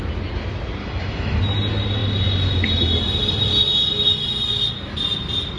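Busy road traffic: car and motorbike engines in a steady low rumble. About one and a half seconds in, a steady high-pitched whine joins it and holds.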